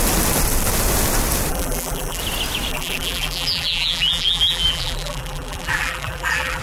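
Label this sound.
red deer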